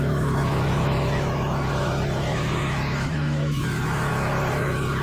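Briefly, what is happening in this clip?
Petrol pressure washer running steadily under load, its engine's hum beneath the hiss of the high-pressure water spray.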